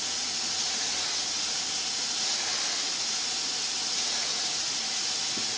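A 2x72 belt grinder running with a steady hiss as a machined metal part is held against the belt to grind the burr off its bored holes. A faint hum falls in pitch near the end.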